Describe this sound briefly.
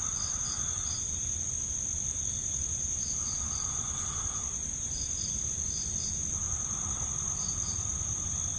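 Night insects: a steady high-pitched insect drone with crickets chirping in short repeated groups.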